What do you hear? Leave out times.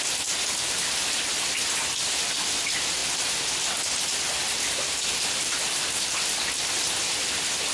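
Heavy rain pouring steadily, splashing into standing water on the ground, with scattered sharper drop splats.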